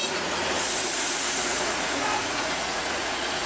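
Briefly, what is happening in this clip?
Heavily loaded multi-axle diesel lorry driving past close by: engine and tyre noise, loud as it comes alongside and easing as it pulls away, with a thin high whine wavering in pitch throughout.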